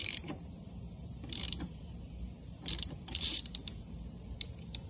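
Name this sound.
ratchet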